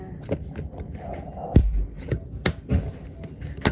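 Hard plastic clicks and knocks from the side panel of a collapsible plastic crate being pushed against its snap latch, about six sharp strokes with the loudest a little before halfway; the panel is resisting and has not yet seated.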